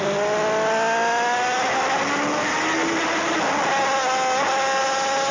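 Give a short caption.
Honda CB900F racer's inline-four engine running hard at high revs on track.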